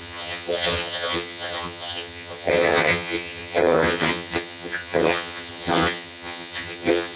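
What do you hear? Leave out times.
Cane Corso dog chewing and biting into crusty bread, with irregular crunches of the crust, some loud, and quieter gnawing in between.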